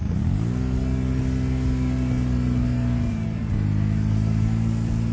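Quad ATV engine revving up sharply about half a second in and holding high revs as the quad accelerates away. The pitch drops slightly just after three seconds.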